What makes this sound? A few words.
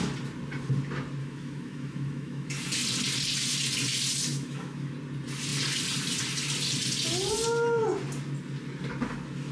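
water tap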